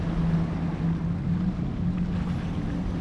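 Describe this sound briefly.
Steady low hum of a motorboat engine out on the water, with wind rumbling on the microphone and waves washing against the rocks.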